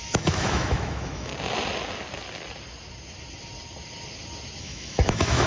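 Aerial fireworks shells bursting: two sharp bangs about five seconds apart, each trailing off in a rumble over a second or so.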